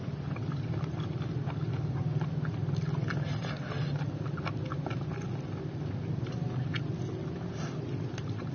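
A person chewing a mouthful of food close to the microphone: irregular wet smacking and small crunching clicks, over a steady low hum.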